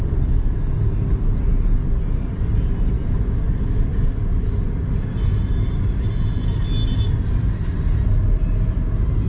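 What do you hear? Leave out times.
Steady low road and engine rumble heard from inside a moving car's cabin.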